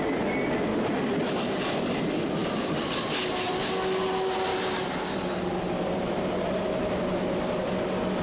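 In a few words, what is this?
subway train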